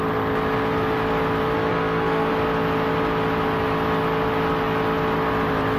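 Supercharged, fuel-injected 427 Chevy big-block V8 of a V-drive race boat running wide open at a steady high pitch, near 98 mph.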